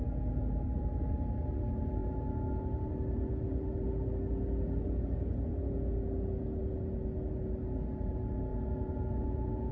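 Car engine and road noise heard from inside the cabin while driving: a steady, loud low rumble with a thin whine that creeps slowly up in pitch.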